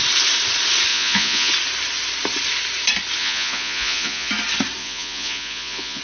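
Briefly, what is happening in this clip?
Sliced smoked sausage, onions, garlic and roasted red peppers sizzling in oil in an Instant Pot's stainless inner pot on sauté mode, stirred with a wooden spoon that clicks against the pot a few times.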